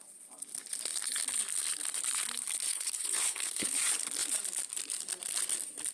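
A Topps 2018 Series One baseball card pack's shiny wrapper being opened and crinkled by hand: a loud, dense crackling that starts about a second in and keeps on.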